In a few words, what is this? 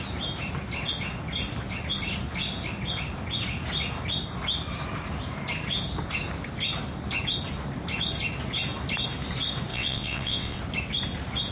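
bird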